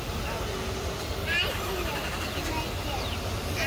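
Outdoor parking-lot ambience: a steady low rumble with faint, distant voices, and two brief high chirps, one near the middle and one near the end.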